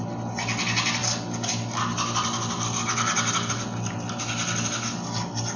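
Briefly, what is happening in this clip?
Teeth being scrubbed with a medium-bristle Colgate manual toothbrush: a wet, rasping back-and-forth brushing that comes in uneven stretches with short pauses.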